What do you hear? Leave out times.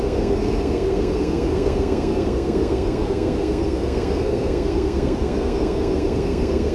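Steady cabin noise inside a Bombardier CRJ-700 regional jet climbing after takeoff: a constant low drone of its rear-mounted GE CF34 turbofans and rushing airflow, heard from the front row of the cabin.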